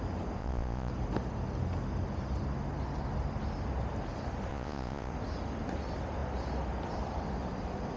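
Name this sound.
ambient noise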